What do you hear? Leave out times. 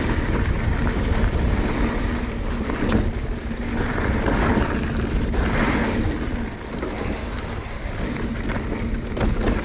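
Mountain bike riding downhill over rough trail: steady tyre and bike noise that swells and eases with the terrain, wind on the microphone, and a faint steady hum underneath.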